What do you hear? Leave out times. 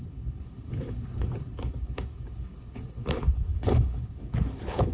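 Paperback manga volumes being handled and stacked on a desk: irregular taps, knocks and rustles of the covers.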